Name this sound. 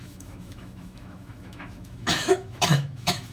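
cough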